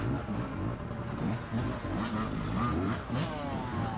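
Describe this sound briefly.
Dirt bike engine revving, its pitch rising and falling again and again with the throttle.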